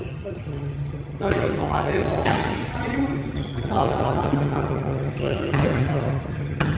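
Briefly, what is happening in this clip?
A basketball bouncing on a wooden sports-hall floor in a pickup game, a handful of separate bounces that echo in the large hall, with players' indistinct voices.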